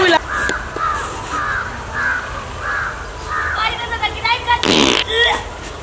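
A fart, heard as a short loud blat about four and a half seconds in that slides steeply down in pitch.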